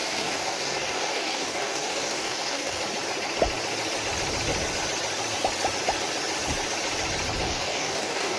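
Steady hiss of a high-pressure washer spraying water onto a truck cab, with a machine running beneath it and a few light knocks.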